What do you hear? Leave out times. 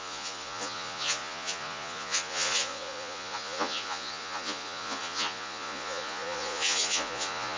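Domestic pigeons in a loft: soft cooing.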